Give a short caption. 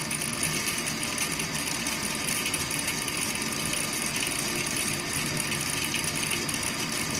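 Small beads in a volcano lamp's water tank tapping on the base of the tank as they sink back down: a faint, continuous run of quick light clicks.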